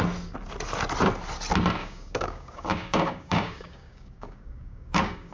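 Irregular knocks and clunks of hard parts and tools being handled during wheel-seal work on a truck's wheel end, about eight in all, the sharpest about three and a half seconds in.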